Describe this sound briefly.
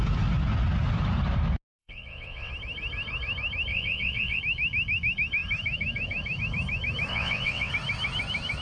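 Business jets landing.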